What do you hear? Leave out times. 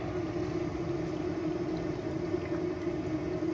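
Hot oil sizzling and crackling around skewered chicken seekh kebabs deep-frying in a wide karahi, over a steady low hum.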